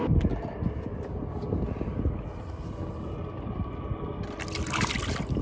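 Wind buffeting the microphone on an open boat: an uneven low rumble with gusts, and faint water sounds.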